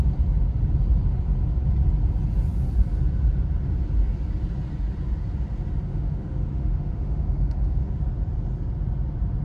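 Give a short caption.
A car driving, heard from inside the cabin: a steady low rumble of engine, tyre and road noise on wet pavement.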